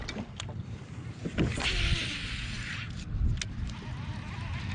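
Kayak paddle stroke splashing and swishing through the water, with two sharp clicks against the kayak, over a low wind rumble.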